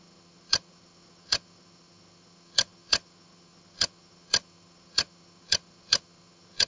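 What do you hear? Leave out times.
Kodi menu navigation sounds.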